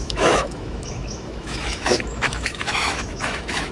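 Dry fallen leaves and twigs rustling as a hand pushes through the leaf litter, in several short bursts, the loudest about half a second in.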